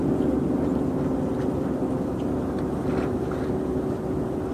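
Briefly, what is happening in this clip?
Steady hum of a boat's engine running, several low tones held evenly throughout.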